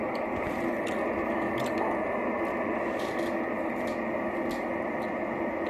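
Shortwave transceiver tuned to the 11-metre band giving a steady hiss of band noise through its speaker between calls, an open channel with no station transmitting. A few faint clicks sound over it.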